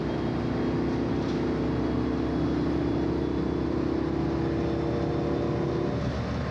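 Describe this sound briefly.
Inside a 2007 MAN Lion's Classic CNG city bus under way: the MAN E2876 gas engine and Voith DIWA automatic gearbox running, with a high whine gliding up and down from a noisy rear differential.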